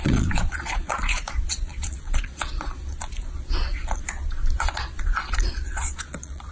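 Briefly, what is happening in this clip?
A baby macaque chewing and biting small fruit, a scatter of small wet clicks and crunches.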